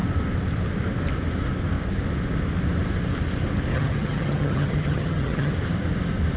Two boats are passing on the Albert canal. The first one is small and slow. The second one is big and makes big waves. It's the Duchesse from Zwijndrecht. IMO number of this boat is 244660540 and it's an oil tanker. If you be very very careful hearing this second boat, you will hear, in the cabin, the small dog who hates me !! Poor driver ;-)
Riemst, Belgium, 20 January 2018